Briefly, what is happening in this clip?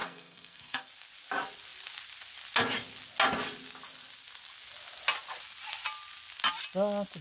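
Metal spatulas scraping and clacking on the steel cooktop of a Blackstone griddle as beans, rice and sausage are tossed together, over a steady sizzle of frying food.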